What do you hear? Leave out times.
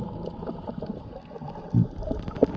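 Muffled underwater sound from a camera held below the surface: low gurgling water noise with a steady low hum and many scattered sharp clicks and pops.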